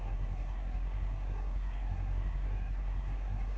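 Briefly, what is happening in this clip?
Car engine idling and creeping forward at walking pace, a steady low hum heard from inside the car.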